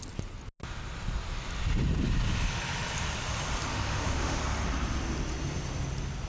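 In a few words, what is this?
vehicle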